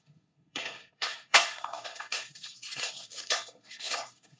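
Foil wrapper of a hockey card pack from an Upper Deck Premier tin crinkling and rustling as it is handled and unwrapped, in a quick irregular run starting about a second in.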